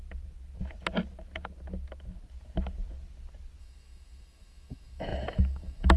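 Water heard through an underwater camera housing: a low steady rumble with scattered sharp clicks and knocks, then a brief burst of splashing and sloshing near the end as the camera comes up at the surface.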